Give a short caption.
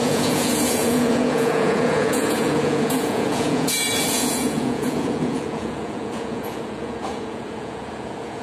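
Passenger coaches of a departing Indian Railways express train rolling past close by: a steady rumble and hum, wheels clattering over the rail joints, and repeated short high screeches.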